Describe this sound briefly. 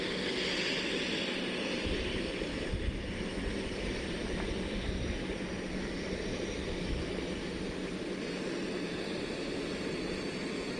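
Airbus A320neo's turbofan engines running as it touches down on the runway.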